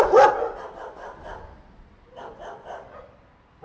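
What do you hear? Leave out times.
Dogs barking in short clusters of quick barks.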